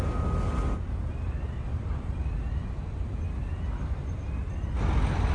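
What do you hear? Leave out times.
Port ambience on a ferry's deck: a steady low rumble of ship and quayside machinery with wind noise.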